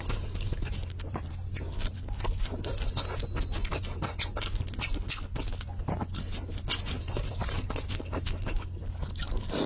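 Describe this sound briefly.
Close-miked noodle slurping.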